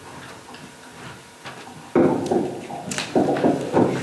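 Handling noise at a table microphone: faint ticks, then about halfway a sudden loud bump and rustling, followed by a few sharp clicks.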